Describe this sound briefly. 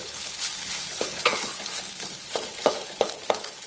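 Fried rice sizzling in a large metal pot as it is stirred and tossed with a spatula, with frequent sharp clicks and scrapes of the spatula against the pot over a steady hiss.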